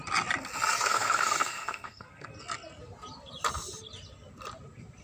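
Plastic toy JCB backhoe loader being handled: a rapid plastic clicking and rattling for about a second and a half near the start, then a few scattered single clicks.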